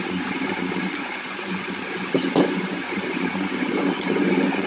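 Small clicks and taps of a hand tool working on an opened smartphone's circuit board and display flex connector, with one sharp click about two and a half seconds in, over a steady low hum.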